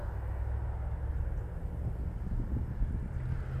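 Wind buffeting the microphone: a steady, fluctuating low rumble.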